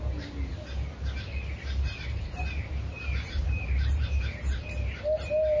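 A comb drawn through long frizzy hair in repeated strokes. Each stroke is a brief high scratch, about two a second from about two seconds in. Birds chirp throughout, and a dove coos near the end.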